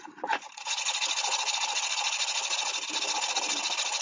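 Sandpaper rubbed quickly back and forth by hand along the edge of a walnut cutting board: a steady, even scratchy rasp starting about a second in, after a few short knocks.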